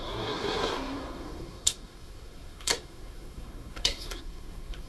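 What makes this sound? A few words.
amplifier relay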